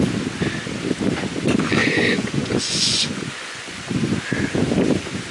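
Wind gusting over the microphone, rising and falling unevenly, with a brief hissing rustle about two and a half seconds in.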